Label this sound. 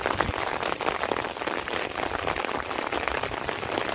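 rain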